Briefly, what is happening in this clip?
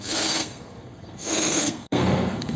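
Aerosol spray can hissing in four short bursts. After a cut, a steel shovel scrapes and scoops through a sand mix on a concrete floor.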